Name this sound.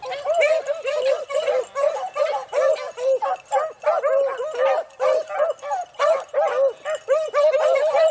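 beagle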